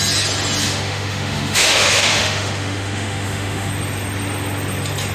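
Steady low hum of a workshop machine motor running. About two seconds in a louder hissing noise lasts about a second, and there is a short click near the end.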